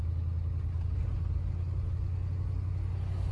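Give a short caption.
Ford 390 V8 of a 1974 Ford F250 running while the truck is driven, heard from inside the cab.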